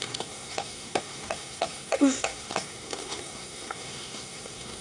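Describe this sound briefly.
White-lipped peccaries clacking their teeth.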